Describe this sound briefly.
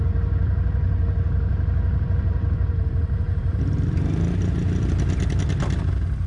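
ATV engine running steadily.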